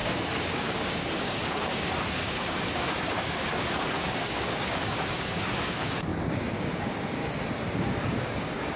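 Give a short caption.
Hail and rain falling heavily, a loud, dense, steady hiss of hailstones hitting the ground.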